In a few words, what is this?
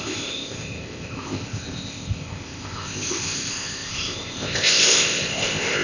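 freight train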